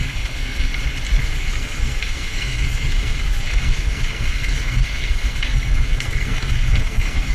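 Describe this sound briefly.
Bicycle riding over a rough gravel and cinder railbed: a steady low rumble of tyres on the ground and a rattling frame, broken by a few sharp knocks and clatters over bumps.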